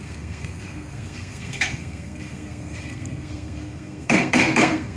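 Soaked red lentils tipped from a bowl into a metal cooking pot, with a single knock about two seconds in and a burst of clattering knocks against the pot near the end.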